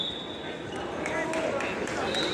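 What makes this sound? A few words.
signal tone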